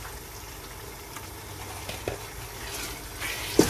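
Mutton masala sizzling gently in a metal pot, then a wooden spatula stirring it, the sound growing louder near the end, with a sharp knock against the pot.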